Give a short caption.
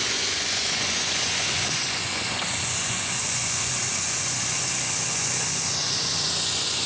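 Small steam turbine running on steam from a Mamod model boiler.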